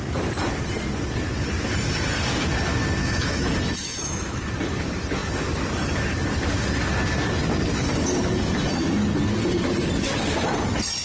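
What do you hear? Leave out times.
Freight train of covered hopper cars and a centerbeam flatcar rolling past, its steel wheels running on the rails with a thin squeal at times. The sound dips briefly a couple of times as the cars go by.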